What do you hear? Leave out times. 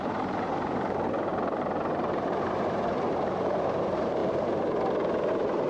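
Large helicopter with one main rotor and a tail rotor, flying with a crushed car slung beneath it: steady rotor and engine noise that grows a little louder as it comes on.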